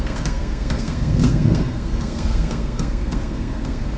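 Classroom room tone under a low steady hum, with scattered faint clicks and ticks and a soft low rustle about a third of the way in.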